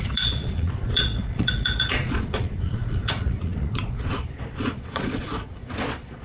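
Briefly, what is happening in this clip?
A metal spoon clinking and scraping in a ceramic bowl of cereal and milk: scattered light clicks.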